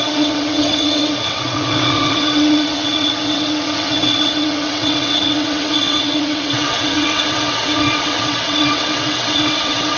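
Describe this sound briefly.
CNC router spindle running at a steady pitch while its carving bit cuts a relief pattern into a wooden panel, the steady whine over the noise of cutting.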